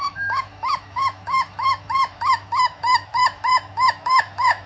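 Silkie hen giving a steady run of short clucks, each rising and falling in pitch, about four a second.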